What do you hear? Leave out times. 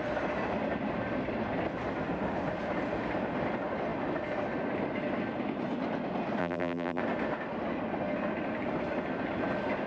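BNSF freight train rolling past close by: a steady, loud rumble of wheels on the rails with a faint steady hum running through it.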